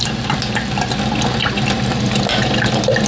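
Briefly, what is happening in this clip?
A thin stream of tap water running steadily into a sink, broken by many small irregular splashes and clicks as a Maine Coon cat laps at the falling stream.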